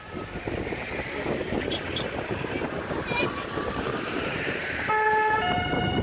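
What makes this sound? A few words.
siren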